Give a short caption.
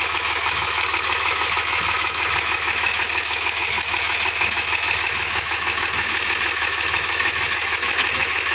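Diesel engines of the Sonalika DI-50 RX and Swaraj 855 FE tractors running steadily with an even diesel chatter.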